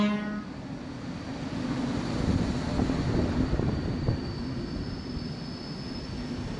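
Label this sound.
train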